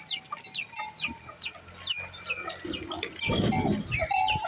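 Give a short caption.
Mixed flock of sheep and goats bleating several times.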